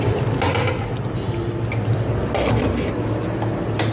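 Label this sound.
pan lid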